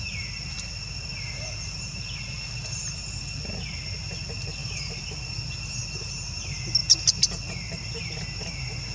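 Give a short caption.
Steady high-pitched drone of insects.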